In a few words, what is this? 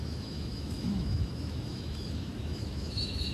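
outdoor ambience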